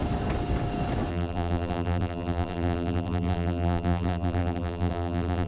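Mercury 25 hp two-stroke outboard running steadily at full throttle, a constant high whine over a low rumble, with the rush of wind and water as the skiff runs at top speed.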